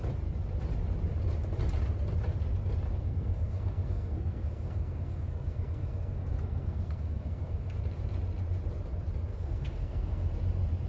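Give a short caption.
Inside an Alexander Dennis Enviro400 MMC hybrid double-decker bus under way: a steady low rumble of drivetrain and road, with scattered light rattles and knocks from the bus body and fittings.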